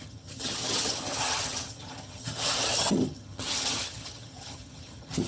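Rustling and scraping of foam and plastic packaging being handled, in several bursts, with a sharp knock about three seconds in.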